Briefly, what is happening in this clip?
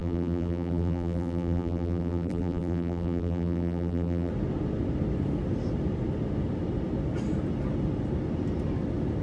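Steady cabin noise of a jet airliner in flight: the low, even noise of its turbofan engines and the air rushing past the fuselage, heard from a window seat inside the cabin, with a faint steady hum over it.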